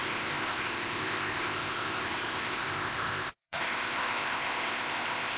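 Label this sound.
room tone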